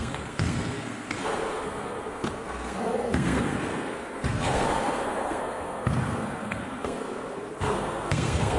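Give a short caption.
Basketballs thudding and bouncing on a hardwood gym floor, with repeated irregular impacts echoing in a large hall.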